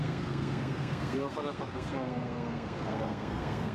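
Street traffic noise with a vehicle engine running close by. Short snatches of people's voices come in about halfway through.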